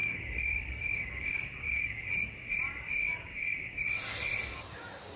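Cricket chirping: a steady high chirp repeated about twice a second, stopping near the end. A high hiss comes in about three and a half seconds in.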